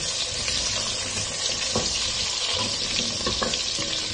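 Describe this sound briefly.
Potato chunks frying in hot oil in a stainless steel pot, a steady sizzle, with a silicone spatula stirring them and knocking against the pot a few times.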